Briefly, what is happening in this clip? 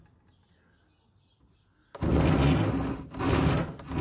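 Large Disston hand rip saw, which the owner believes is a D8, ripping a board along the grain with long full-length strokes.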